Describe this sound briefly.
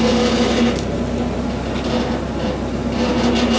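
Metal knocks and clanks from work fitting a rear axle.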